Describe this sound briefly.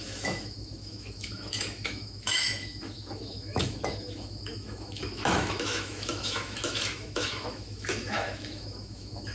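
Metal forks clinking and scraping on ceramic plates as noodles are eaten.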